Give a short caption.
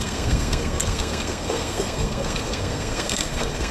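Riding noise from a bicycle on a paved path: a steady low rumble with frequent small rattles and clicks.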